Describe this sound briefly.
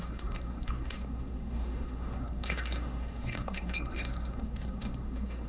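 A desktop PC's CPU cooler being unclipped and lifted off the motherboard by hand: irregular clicks, knocks and clinks of its plastic fasteners, duct and metal heatsink.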